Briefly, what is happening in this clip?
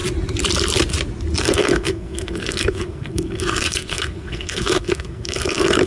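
Clear slime packed with water beads, squeezed and kneaded by hand.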